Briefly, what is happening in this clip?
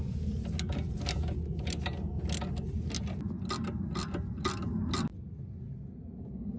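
Hand ratchet clicking in short, irregular runs as the nut on a new front sway bar link is run down with a socket.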